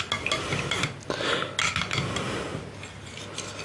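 A metal spoon stirring honey and carom seeds in a steel tumbler: faint, irregular scraping with light clinks of spoon against the steel, dying away in the last second or so.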